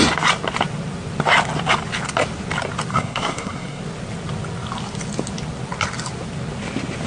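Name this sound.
fork scraping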